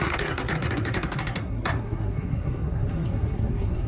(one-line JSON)
{"title": "Almada, Portugal - Singing Metal bridge", "date": "2015-06-28 19:39:00", "description": "Metal bridge noises, scrapping, tension of metal from the water and nearby platform movements. Recorded in MS stereo with a Shure VP88 into a Tascam dr-70d.", "latitude": "38.69", "longitude": "-9.15", "altitude": "1", "timezone": "Europe/Lisbon"}